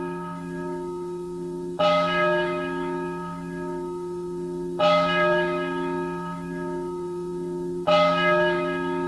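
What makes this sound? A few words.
bell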